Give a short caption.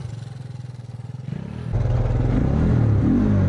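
A 350cc Yamaha-engined go-kart revving as it is driven through donuts.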